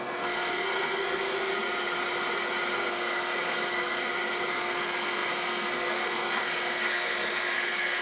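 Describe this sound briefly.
Delta 14-inch bandsaw running steadily with a constant motor hum while its blade cuts through a piece of teak.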